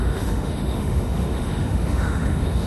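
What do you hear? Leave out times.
Birds calling in park greenery: scattered short chirps.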